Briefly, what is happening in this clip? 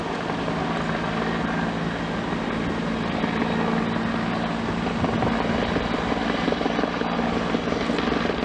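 Firefighting helicopter flying in and coming directly overhead, its rotor beat loud and steady.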